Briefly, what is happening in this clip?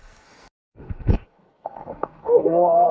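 Canoe running a shallow rocky riffle.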